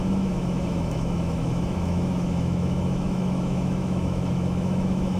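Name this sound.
car engine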